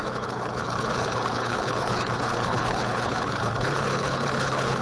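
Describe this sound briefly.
KTM 1050 Adventure's V-twin engine running steadily under way, with a constant rush of wind noise over it; the engine note shifts slightly in pitch a couple of times.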